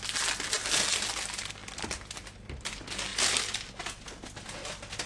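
Cardboard packaging box handled in the hands, with crinkling and rustling that comes in uneven bursts, then set down on a desk.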